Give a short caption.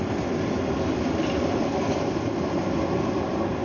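Keihan Keishin Line electric train running on street track.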